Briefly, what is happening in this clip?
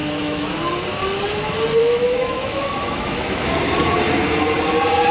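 X'Trapolis electric multiple unit accelerating away.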